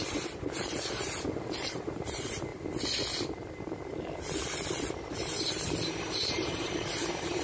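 Aerosol cleaner sprayed through a thin straw nozzle onto a small engine sensor, hissing in repeated short bursts with a longer pause about three and a half seconds in.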